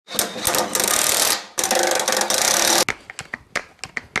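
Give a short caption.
Hand work on a Caterpillar D4 dozer blade's fittings: scattered bursts of small metal clicks and clanks from tools and parts.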